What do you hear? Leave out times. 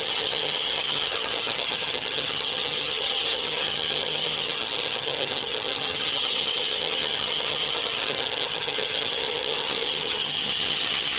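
Large heavy-duty belt sander running steadily, with a cast-iron exhaust manifold pressed against the moving abrasive belt, grinding its warped mating face flat.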